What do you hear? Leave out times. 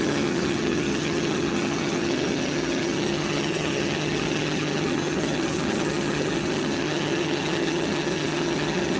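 Cabin noise of a 1946 Stinson 108 in flight: its piston engine and propeller give a loud steady drone.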